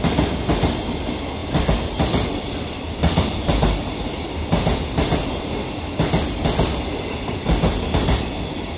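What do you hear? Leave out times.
Freight train of container wagons rolling past at speed.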